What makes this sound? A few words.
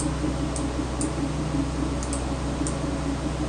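computer mouse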